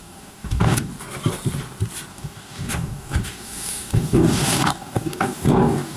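Flat hive cover board being handled over a small bee colony: scattered knocks and scrapes, with a louder knock near the end. Honeybees buzz faintly around the open hive.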